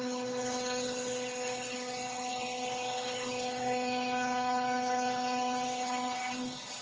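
CNC router spindle milling a laminate board, a steady whine. Near the end the whine drops away and a rushing noise takes over.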